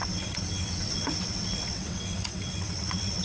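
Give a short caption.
Night chorus of crickets and other insects: several steady high trills and evenly pulsed chirps overlap over a low steady hum.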